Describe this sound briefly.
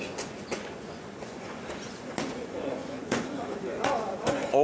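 Boxing gloves landing in a series of about seven sharp, irregular smacks during an exchange of punches, with faint shouting voices from ringside between them.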